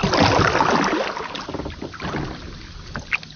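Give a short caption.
Kayak paddling: paddle blades dipping and splashing in the water.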